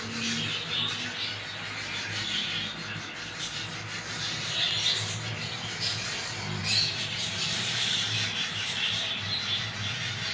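Steady background hiss with a faint low hum and scattered faint chirps.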